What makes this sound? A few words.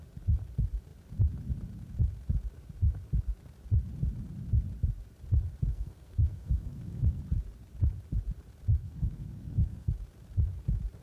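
heartbeat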